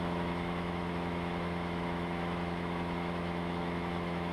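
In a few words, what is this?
aircraft engine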